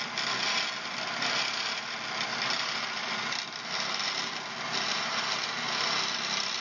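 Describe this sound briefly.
Wood lathe running while a hand-held twist drill bit bores into the centre of the spinning wooden vase, a continuous scraping cut over a steady machine hum.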